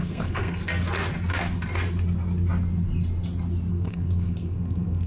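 Light scattered clicks and rustles of small plastic wire connectors and a multi-wire cable being handled and pushed together by hand, over a steady low hum.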